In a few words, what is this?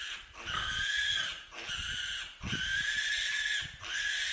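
piglet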